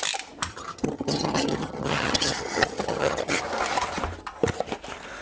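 Cardboard shipping box being opened by hand: cardboard scraping and rustling as the flaps are pulled apart, with several sharp knocks.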